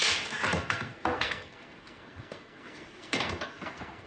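Wooden planks of a driftwood pile knocking and clattering as they are handled. There are three quick knocks in the first second and a half and another about three seconds in.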